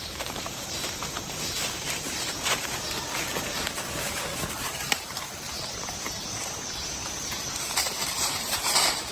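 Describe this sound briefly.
Goats browsing in woodland undergrowth.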